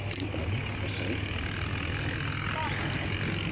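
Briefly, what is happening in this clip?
Knife carving a small painted wooden fridge magnet by hand, with occasional small clicks and scrapes, over faint distant voices and a steady low hum.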